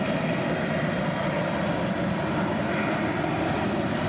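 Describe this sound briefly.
Twin-engine US Air Force C-20 (Gulfstream) jet taking off: a continuous jet roar with high whining tones that fade as it goes.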